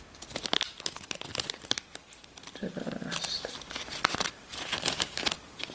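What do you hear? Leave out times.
Small clear plastic zip-seal bag crinkling and rustling in the hands as a damp paper towel is stuffed into it, a dense irregular crackle throughout.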